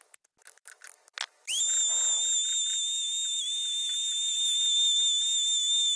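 Small high-speed power tool spinning up, running with a steady high-pitched whine for about four and a half seconds, then winding down quickly. Before it come light clicks and scraping and a sharp knock.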